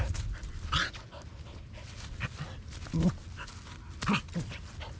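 An Alaskan Malamute puppy and an Australian Shepherd play-fighting, with three short, sharp play barks: about a second in, at about three seconds and just past four seconds.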